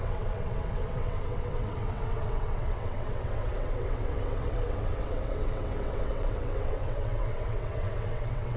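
Steady low rumble and drone of an intercity coach travelling on the road, its engine and running noise heard from inside the vehicle.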